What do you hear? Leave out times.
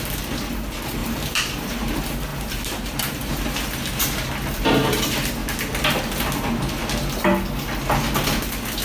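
Rats scrabbling and scampering over a wire-mesh lid and glass tank: scattered clicks, scratches and taps of claws on the mesh and glass, thickening into brief flurries.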